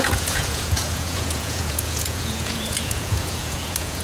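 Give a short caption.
Green vegetable stems being snapped and stripped by hand.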